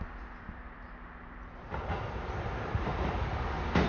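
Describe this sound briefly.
JR East KiHa E130 diesel railcar passing over a level crossing.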